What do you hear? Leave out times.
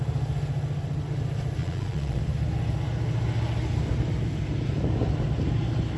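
Diesel locomotive of an EMD F40PH-series engine running hard as the train pulls out, a loud, steady low drone from its prime mover.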